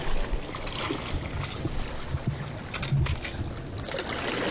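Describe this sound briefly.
Rushing water and wind noise at a river spillway.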